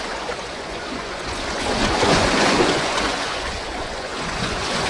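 Small sea waves washing in over shoreline boulders, the surf swelling and ebbing, loudest about two and a half seconds in.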